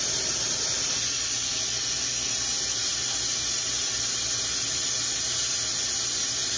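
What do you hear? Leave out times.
Lampworking bench torch burning, a steady hiss of its flame.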